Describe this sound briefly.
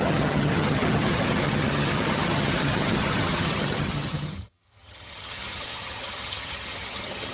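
Thunderstorm: steady rain with rolling thunder.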